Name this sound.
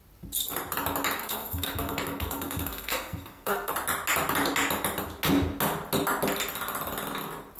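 ping pong ball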